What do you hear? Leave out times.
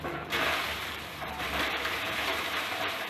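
Electric hammer mill grinding coconut shells: the motor-driven rotor runs steadily while the hard shell pieces crackle and clatter as they are smashed. Louder surges of crackling come and go as shell is fed in.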